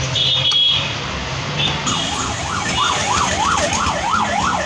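An emergency vehicle siren in rapid yelp mode, starting about two seconds in, its pitch sweeping up and down about three times a second, over general street noise.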